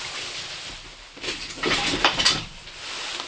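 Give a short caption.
Split firewood knocking and clattering as pieces are loaded into the firebox of a small steel wood stove, in several bursts of knocks with short pauses between them.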